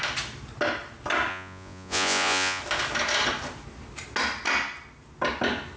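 A tarot deck being shuffled and handled: a run of sharp card slaps and taps, with a longer rush of shuffling noise lasting about a second a little past one and a half seconds in.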